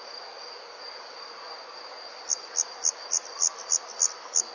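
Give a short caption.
Summer night insects calling: a steady high-pitched trill runs throughout.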